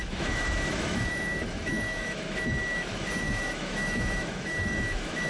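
Daihatsu Hijet Cargo's reversing warning beeper sounding as the van backs into a parking space: one steady high beep repeating evenly, a little more than once a second. Beneath it runs the rumbling noise of a heavy downpour on the van.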